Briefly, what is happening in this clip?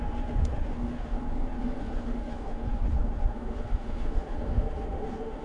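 Eahora Juliet e-bike riding along a paved trail: wind rushing over the microphone under a steady hum from the moving bike.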